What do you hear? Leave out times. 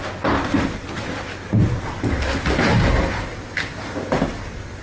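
Light boxing sparring: scattered dull thumps of gloves landing and feet stepping on a tiled floor, with rustling of clothing and gloves between them.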